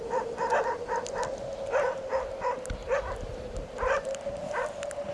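Animal calls: short yelps repeated a few times a second, over a steady whistle-like tone that slowly rises in pitch.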